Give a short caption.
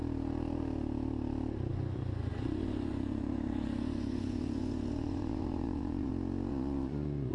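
Motorcycle engine running steadily, its pitch drifting slowly up and down.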